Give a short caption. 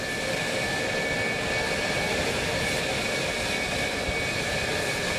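Fighter jet engines running at idle on the ramp: a steady high turbine whine over a rushing rumble.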